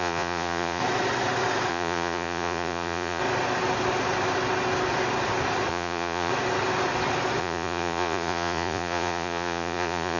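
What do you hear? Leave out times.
Chevrolet Aveo's E-TEC II 16-valve four-cylinder engine idling steadily with the air conditioning on, holding its idle instead of stalling.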